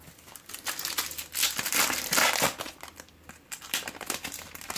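Foil wrapper of a Panini trading-card pack crinkling and tearing as it is opened by hand, in a run of rustles that is loudest about two seconds in.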